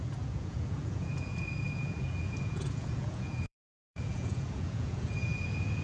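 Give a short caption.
Steady outdoor background rumble, like distant traffic.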